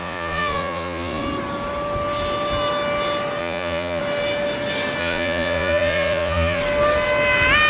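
Electric motors and propellers of RC foam model planes whining in flight. One steady high tone holds throughout while other tones slide up and down with the throttle, shifting most near the end.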